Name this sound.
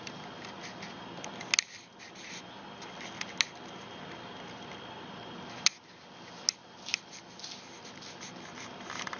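room noise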